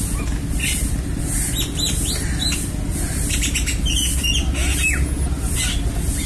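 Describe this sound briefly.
Small birds chirping and calling, many short high chirps scattered throughout, over a low steady rumble.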